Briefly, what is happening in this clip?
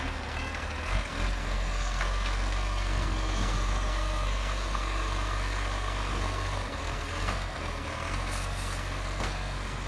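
Bucher side-loader garbage truck's engine running steadily while its hydraulic arm lifts and empties wheelie bins.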